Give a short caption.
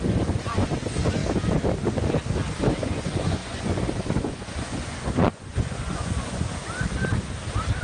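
Strong wind buffeting the microphone over waves breaking on a lakeshore, with faint distant shouts from people in the water.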